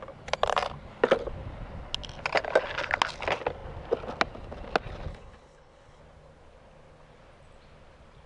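Clicks and clatter of a clear plastic tackle box being handled, its lid and trays knocking and snapping, for about six seconds, with a few sharp snips of scissors. Then only faint outdoor background.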